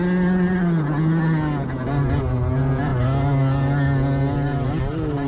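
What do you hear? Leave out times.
Small two-stroke moped engine ridden hard on a dirt track. It revs up and down, its pitch repeatedly climbing and dropping through gear changes and throttle lifts.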